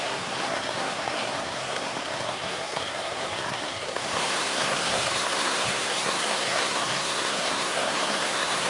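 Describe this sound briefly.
Heavy rain falling steadily, a dense even hiss.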